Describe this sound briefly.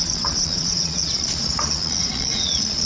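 Steady, high-pitched insect chorus: a continuous, finely pulsing buzz, with scattered short chirps over it.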